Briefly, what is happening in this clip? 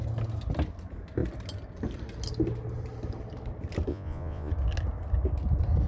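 Scattered, irregular light clicks and knocks over a steady low rumble.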